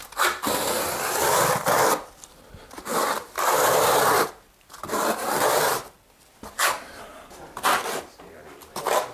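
Steel V-notch trowel scraping mortar across a foam shower pan. First come three long spreading strokes of a second or two each, then shorter, quicker combing strokes near the end.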